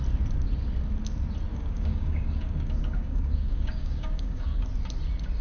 Maribor, Nova vas, car park - dripping water
car park in a bad shape, water seeps through the ceiling
(SD702 DPA4060)
Maribor, Slovenia